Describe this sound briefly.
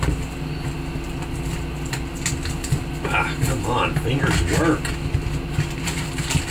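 Trading cards and their plastic holders and foil pack wrapping being handled: scattered light clicks, taps and crinkles over a steady low hum.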